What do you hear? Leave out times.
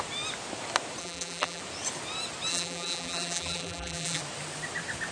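Birds calling in rapid short chirps through most of the stretch.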